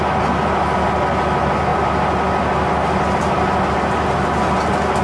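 Diesel railcar running, heard from inside the passenger cabin: a steady engine drone with the train's running noise as it moves along the line.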